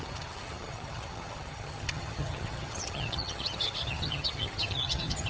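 Small songbird singing: a rapid run of high chirps starting about halfway through and lasting about three seconds, over a low rumble of wind on the microphone.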